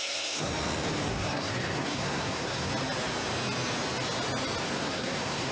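Angle grinder with a thin cut-off disc running: it spins free with a high hiss for a moment, then bites into the steel A-pillar and its lead-filled seam, giving a steady harsh cutting grind. It lifts off the metal near the end.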